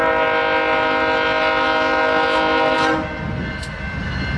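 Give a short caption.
Diesel locomotive air horn sounding a chord in a series of seven blasts, mostly long, the last four going long, long, short, long: the grade-crossing warning signal. A steady low rumble of the train runs under it.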